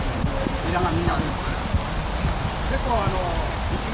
Tokio, Chiyoda district, Imperial Palace East Garden - japanese excursion
passing by a group of Japanese tourists visiting the gardens, heavy rain.